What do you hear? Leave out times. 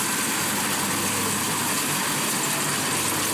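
Kubota DC-70 combine harvester running steadily as it cuts rice.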